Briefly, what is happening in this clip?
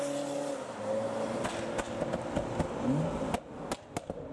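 Car engines revving hard.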